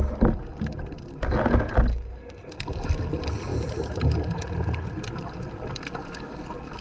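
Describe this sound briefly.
Underwater ambience.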